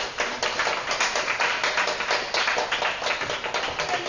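Small audience applauding: many hand claps close together, steady throughout.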